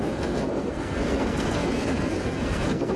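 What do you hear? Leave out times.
Double-stack container well cars of a freight train rolling past, a steady rumble of steel wheels on rail with repeated clattering over the rail joints.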